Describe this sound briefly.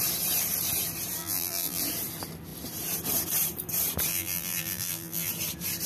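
A hand rubbing and smearing wet mud paste over the outside of a metal kadhai: an irregular, continuous scraping rub of palm and fingers on the coated metal.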